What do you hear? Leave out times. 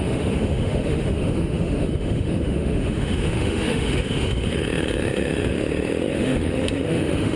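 Enduro motorcycle engine running hard at speed on a dirt track, its pitch climbing and dropping as the revs change, with wind rushing over the microphone.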